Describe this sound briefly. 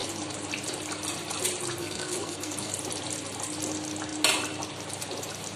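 Tamarind fish curry simmering in a pan on a gas stove: a faint steady bubbling hiss with small crackles.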